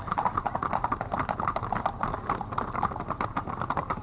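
Hooves of a herd of horses running on a paved road: many overlapping hoof strikes on asphalt in a dense, uneven patter.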